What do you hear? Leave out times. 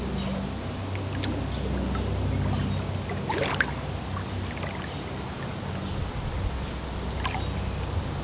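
Small waves lapping at a lake shore.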